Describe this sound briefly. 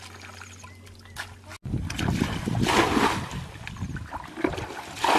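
Muddy water splashing and sloshing as someone wades and works the mud of a shallow ditch pool, with a few sharp clicks and a steady low hum.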